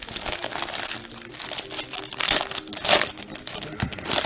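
Foil wrapper of a trading-card pack crinkling in irregular bursts as hands work it open, with the loudest crackles about two and a half and three seconds in.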